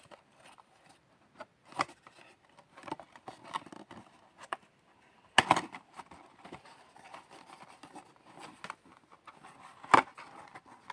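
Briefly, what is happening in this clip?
Small cardboard blind box being handled and opened by hand: scattered clicks, scrapes and rustles of cardboard.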